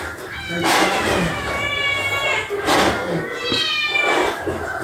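Baby macaque giving a series of high, thin squealing calls about a second apart, several of them sliding downward in pitch.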